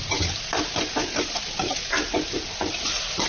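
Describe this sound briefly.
Chopped onion and tomato with ground spices sizzling in oil in a steel wok (kadhai) while a steel ladle stirs and scrapes through them.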